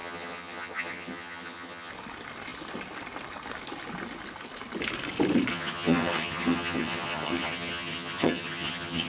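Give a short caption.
Water trickling and dripping with many small irregular plops over a steady hiss.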